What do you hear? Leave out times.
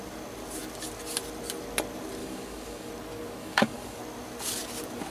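A plastic squeeze bottle of acrylic gesso being handled and squeezed out onto a canvas, giving scattered clicks and taps.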